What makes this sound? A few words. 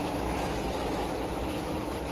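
race car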